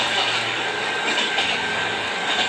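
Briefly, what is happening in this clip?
Train running on rails, a steady rumble with recurring clatter.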